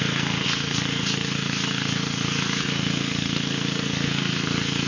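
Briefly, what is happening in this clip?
Gas-engine pressure washer running steadily.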